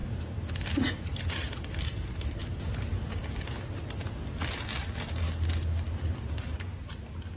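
Kittens eating dry cat kibble from a heaped bowl: irregular crunching and rattling of the pellets as they chew and dig their faces in, over a steady low hum.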